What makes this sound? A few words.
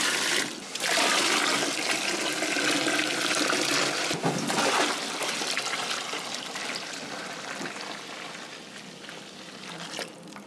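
water tap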